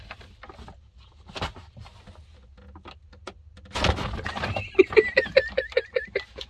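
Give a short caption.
Cat playing inside a bag: repeated crinkling and rustling with scattered small clicks.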